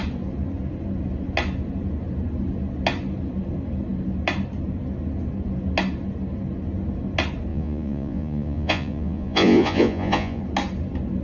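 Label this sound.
metronome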